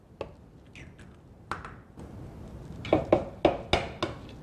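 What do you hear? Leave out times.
Knocks and clatter of a plastic measuring jug and mixing bowl handled on a kitchen worktop while eggs are separated.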